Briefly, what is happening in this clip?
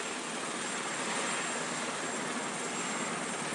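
Eurocopter EC130 tour helicopter with a shrouded fenestron tail rotor running loud at the pad and taking off.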